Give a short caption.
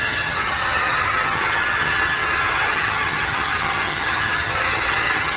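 Corded electric hedge trimmer running continuously, its motor and reciprocating blades buzzing as it cuts through a creeping fig hedge, the pitch wavering slightly under load.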